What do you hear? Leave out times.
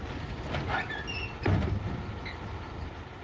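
Autocar ACX garbage truck's engine running while its Heil automated side-loader arm dumps a cart and reaches for the next.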